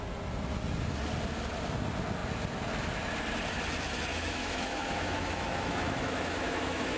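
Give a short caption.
EMD GP38-2 diesel-electric locomotives of a stone train passing.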